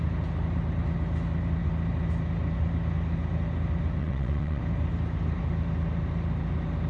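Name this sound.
bus engine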